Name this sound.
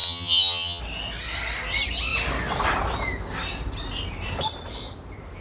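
lory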